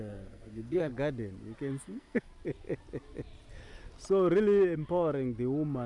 Sebungwe Primary School, Binga, Zimbabwe - Women in fishing and gardening
Mr Munenge welcomes and praises the work, which Zubo Trust has been doing to empower the women of this area through garden, fishing and fish farming projects.
Zubo Trust is a Women's organisation bringing women together for self-empowerment
24 May 2016